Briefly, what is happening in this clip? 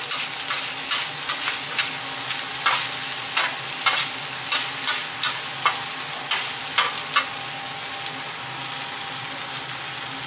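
Philly cheesesteak filling of sliced beef, onions and green peppers sizzling on a flat-top griddle, while a metal spatula scrapes and clacks against the steel, turning and chopping the meat.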